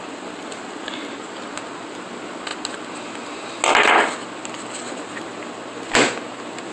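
Small sharp clicks and taps of a tiny Phillips screwdriver and fingers working at the screws in a phone's plastic housing: a short cluster of clicks about four seconds in and a single sharp click about two seconds later, over faint hiss.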